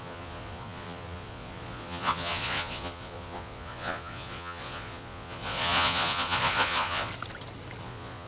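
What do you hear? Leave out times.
An American crow bathing in a shallow plastic water tub, splashing the water with its wings and body in several short bouts.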